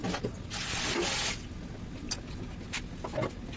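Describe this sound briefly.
A scattering of light clicks and knocks around an aluminium pressure cooker on a gas stove.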